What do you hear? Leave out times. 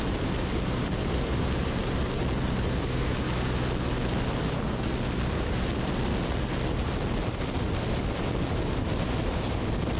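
Heavy wind rush buffeting the helmet-mounted microphone at freeway speed, with the steady low drone of the BMW R nineT's air/oil-cooled boxer-twin engine underneath.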